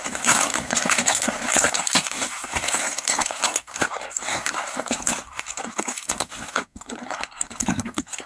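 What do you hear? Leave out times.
Hands tearing open a parcel, peeling brown packing tape and ripping cardboard, in irregular bursts of crackling and ripping.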